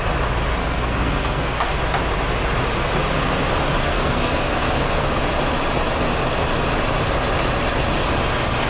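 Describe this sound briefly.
Cockpit noise of a Cessna Citation XLS business jet rolling out on the runway after landing.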